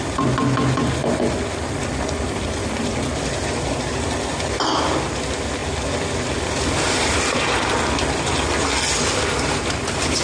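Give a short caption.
Mutton pieces frying in hot oil in a deep non-stick pot, sizzling steadily as a spatula stirs and scrapes through them.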